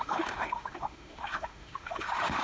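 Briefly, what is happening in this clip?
Hands splashing and sloshing through shallow muddy water while groping in the mud for fish. It comes in bouts.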